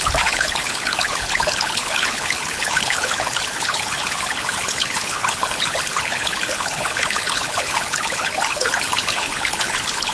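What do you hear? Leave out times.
Steady rushing background noise with faint scattered ticks, broken by a few soft low thumps.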